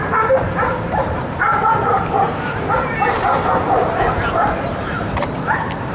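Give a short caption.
German shepherd dog barking in short, irregular bursts, with voices in the background.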